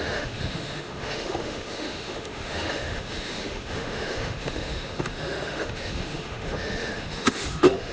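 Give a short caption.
Mountain bike riding: steady rumbling wind and tyre noise.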